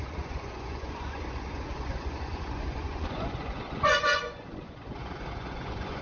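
Diesel engines of Escorts Hydra pick-and-carry cranes running with a steady low rumble. About three and a half seconds in, a horn toots loudly for about half a second, and near the end a shorter, higher beep sounds.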